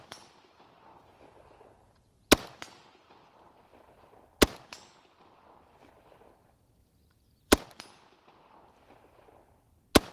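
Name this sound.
rifle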